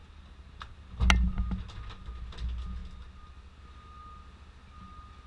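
A vehicle's reversing alarm beeping over a low engine rumble, with one loud thump about a second in and a few lighter knocks.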